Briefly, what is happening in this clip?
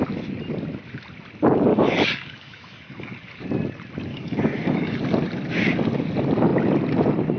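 A bull swimming in a pond, its legs churning and splashing the water irregularly, with wind buffeting the microphone.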